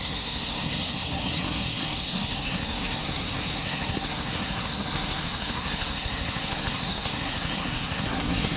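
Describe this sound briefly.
Homemade belt-driven circular sawbench ripping jackfruit wood into boards: a steady engine drone under the loud hiss of the blade cutting. The low engine note changes a few times as the load of the cut varies.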